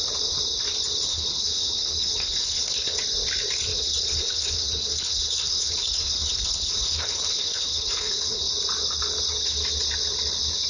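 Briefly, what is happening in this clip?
Steady high-pitched chirring of an insect chorus in the grass, with scattered faint clicks and rustles.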